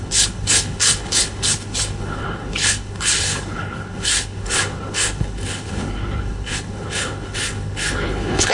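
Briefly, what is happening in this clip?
Executive Shaving Claymore double-edge safety razor with a Feather blade scraping through lathered stubble on the first pass, in many short, crisp rasping strokes.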